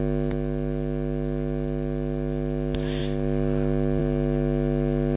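Steady electrical mains hum in the recording, made up of several constant tones, with two faint clicks about half a second in and about two and a half seconds in.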